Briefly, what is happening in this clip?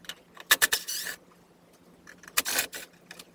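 Handling noises from working on a small kids' electric scooter and its battery.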